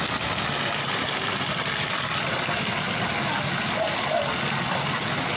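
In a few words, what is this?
ambient noise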